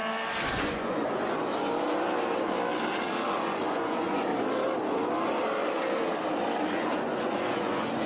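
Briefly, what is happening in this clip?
Several winged sprint cars racing on a dirt oval, their engines running hard, with pitches that rise and fall as the cars accelerate and lift through the turns.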